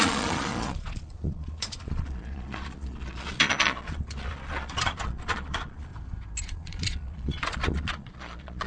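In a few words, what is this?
cutting torch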